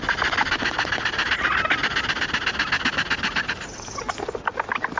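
Hens squawking and cackling in alarm as a dog chases them, a rapid, dense run of harsh calls with a few separate squawks near the end.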